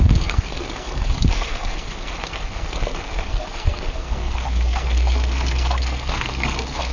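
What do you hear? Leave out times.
Water trickling and splashing steadily from a garden pond water mill's outlet into the pond.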